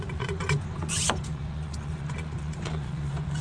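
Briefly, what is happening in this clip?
A motor running steadily with a low, even hum.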